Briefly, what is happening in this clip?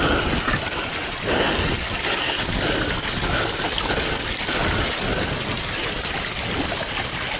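Water trickling and running steadily.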